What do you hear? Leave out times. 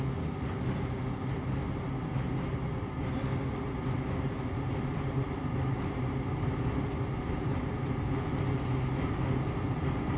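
Burning oil well fire: a steady, unbroken roar with a low hum running through it.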